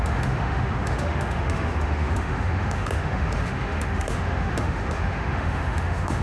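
Pickleball paddles striking a plastic ball: sharp, short pocks at uneven intervals during a rally, most of them in the second half, over a steady low outdoor rumble.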